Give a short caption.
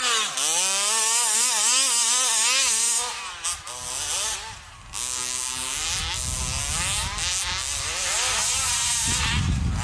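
27cc two-stroke gas engine of a large-scale radio-controlled truck revving up and down as it drives through snow, its pitch rising and falling again and again with the throttle.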